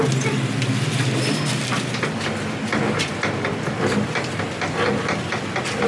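Light, irregular metal clicks and taps, a few a second, over a low machine hum that fades about one and a half seconds in.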